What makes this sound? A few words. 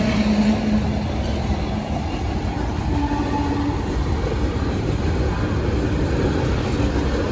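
train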